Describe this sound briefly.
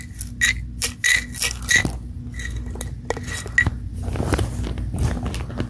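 Wooden toothpicks clicking and rattling inside a clear container, in bursts of sharp clicks with short pauses between.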